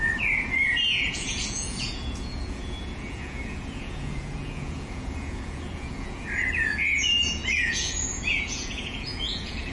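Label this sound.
bird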